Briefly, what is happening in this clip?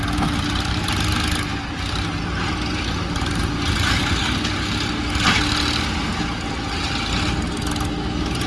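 Diesel farm tractor engines running steadily under load.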